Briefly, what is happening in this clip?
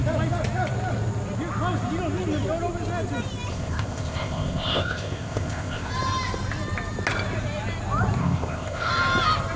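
Open-air baseball practice: distant voices calling across the field.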